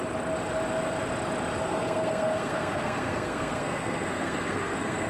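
Airbus A320neo's jet engines on the landing rollout: a steady rush of engine noise, with a steady whine that fades out about halfway through.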